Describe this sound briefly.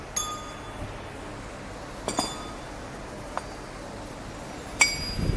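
Machined steel roll-forming rollers and spacer bushes clinking against each other as they are handled. There are about five sharp ringing metal clinks.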